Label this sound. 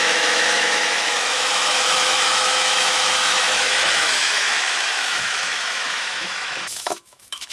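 jigsaw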